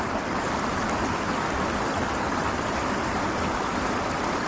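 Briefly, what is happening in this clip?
Steady rushing outdoor noise of wind and moving water at a riverbank.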